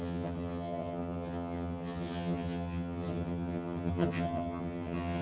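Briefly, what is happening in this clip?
Inside a Hong Kong double-decker tram while it runs: a steady low rumble with scattered clicks and knocks from the car.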